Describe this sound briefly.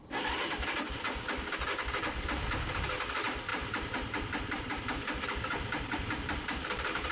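A motorcycle engine, after more than a year in storage, is cranked on its electric starter with the clutch pulled in but does not fire.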